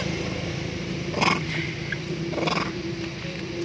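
Long-tailed macaques giving short calls: a brief wavering call near the start, then two sharper calls about a second apart, over a steady low hum.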